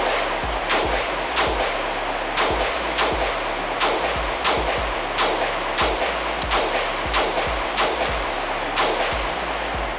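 Pistol fired in a steady string of about fifteen shots, roughly one every two-thirds of a second, each echoing off the walls of an indoor range.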